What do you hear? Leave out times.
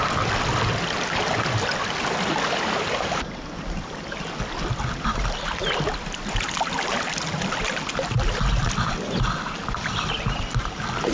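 Shallow river water running and lapping against an inflatable river tube close to the microphone, with many small splashes and ticks.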